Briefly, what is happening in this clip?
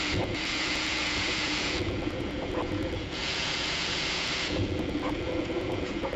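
Bambu Lab A1 3D printer running during a print, played back sped up.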